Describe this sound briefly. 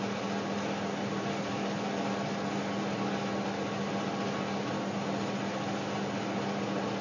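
A steady machine hum with a low held tone, of the kind a fan or air conditioner makes, runs without change.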